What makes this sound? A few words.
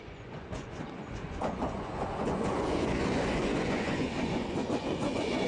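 train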